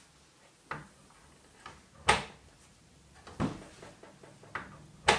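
Porthole door of a front-load washing machine being swung and shut onto its latch, with a few light clicks and knocks from handling it. Two sharp knocks about three seconds apart are the loudest.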